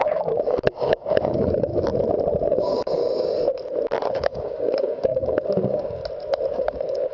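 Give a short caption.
Muffled underwater sound picked up by a camera held beneath a boat's hull: a steady rushing with scattered clicks and knocks.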